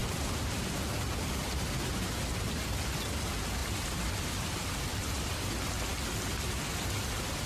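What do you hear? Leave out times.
Heavy rain pouring steadily, with thunder rumbling low underneath.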